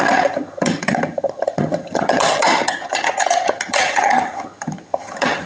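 A large flat-blade screwdriver scraping, clicking and knocking against the plastic housing of a sewing machine foot controller as it is pried at the case seam.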